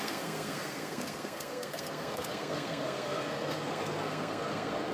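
Steady road and engine noise of a car driving at low speed, heard from inside the cabin.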